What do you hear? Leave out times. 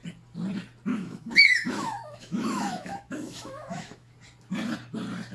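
Yorkshire terriers play-growling as they wrestle, a run of short growls one after another.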